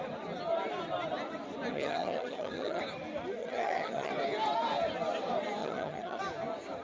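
Crowd of people talking at once: a steady din of overlapping voices.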